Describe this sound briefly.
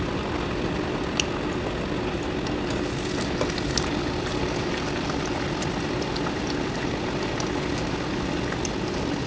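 Cabbage and lentil vadas deep-frying in hot oil in a steel kadai: a steady sizzle with scattered pops and crackles.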